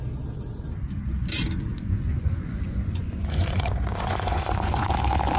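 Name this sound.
pouring water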